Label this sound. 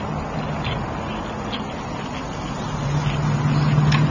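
ambient noise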